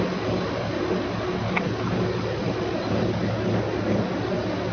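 An engine running steadily at idle, an even low drone, over outdoor background noise, with a faint click about one and a half seconds in.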